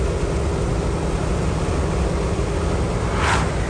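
Steady road and wind noise of a truck driving at highway speed, heard from the cab, with a brief whoosh about three and a half seconds in.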